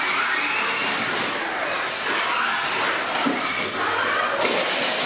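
Electric drive motors of small home-built combat robots running hard, with a steady noisy hum and the pitch sweeping up and down as they drive and push against each other.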